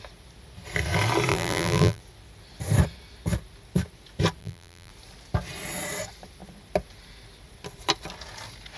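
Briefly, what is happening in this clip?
Miniature squeegee scraping wet foam and water off a small rug.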